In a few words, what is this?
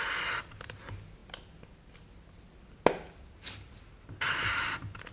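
highlighter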